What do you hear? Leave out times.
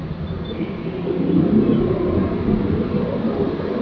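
Road and engine rumble heard from inside a moving car in traffic.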